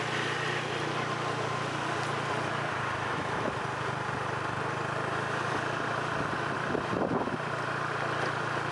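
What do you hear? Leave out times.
An engine running steadily, its pitch shifting slightly now and then.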